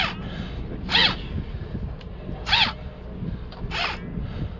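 Fishing rod and reel squeaking in short, rising-and-falling chirps about once a second as the angler pumps the rod and winds in a fish, over a steady low rumble.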